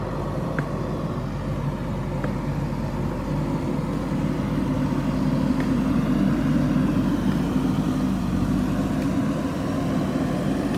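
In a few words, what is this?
backhoe loader engine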